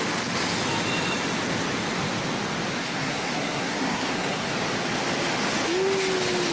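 Steady city street traffic noise, an even hiss with no clear single vehicle, and a short held tone about five and a half seconds in.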